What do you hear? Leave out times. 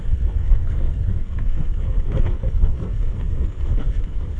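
Onboard sound of a mountain bike riding a dirt single track: wind buffeting the camera microphone over a steady rumble of tyres on the trail.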